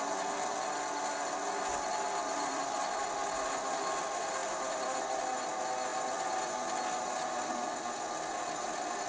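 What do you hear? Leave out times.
Truck-mounted crane running with a steady mechanical whine as it slowly lowers a large log from the truck bed.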